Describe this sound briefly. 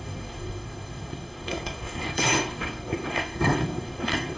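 Metal fork clinking and scraping on a plate while picking at fries.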